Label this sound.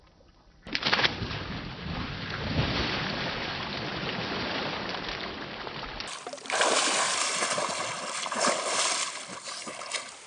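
water splash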